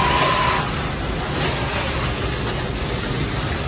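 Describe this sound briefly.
Carpet-cleaning extraction wand being pushed over carpet, its suction making a steady rushing, rattling noise with a high whine.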